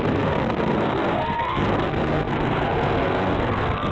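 Mini FPV quadcopter's brushless motors whining, their pitch rising and falling several times as the throttle changes, over a steady heavy hiss.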